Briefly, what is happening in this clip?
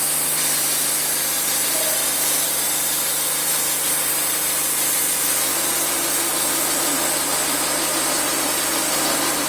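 Wood-Mizer portable bandsaw sawmill running steadily, its engine and band blade holding an even pitch.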